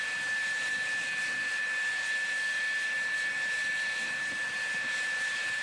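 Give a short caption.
F-4F Phantom II's J79 turbojet engine running at idle after its cartridge start: a loud, steady jet whine at one high pitch over a rushing noise.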